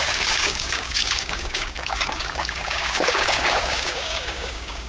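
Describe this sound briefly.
A dog wading through a shallow stony stream, its legs splashing and sloshing the water in quick, irregular splashes over the trickle of the stream.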